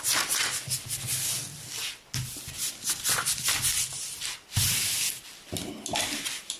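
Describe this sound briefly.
Hands rubbing and smoothing a large rolled diamond-painting canvas and its paper release sheet on a table: irregular rustling, rubbing strokes.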